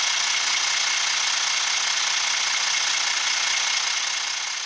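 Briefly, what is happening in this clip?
Cummins ISX15 inline-six diesel engine of a Kenworth T880 dump truck idling steadily.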